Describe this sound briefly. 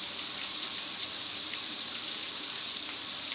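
Garden hose spray hitting a gas grill's lid and control panel, with water streaming and dripping off the metal: a steady hiss of falling water.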